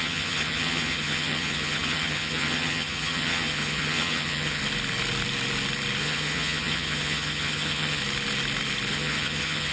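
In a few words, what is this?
boat engine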